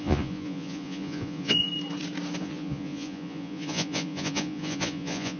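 An oven door opening with a sharp clack about one and a half seconds in, then silicone-tipped tongs clicking and scraping on a foil-lined baking tray as roasting plantains are turned, over a steady low hum.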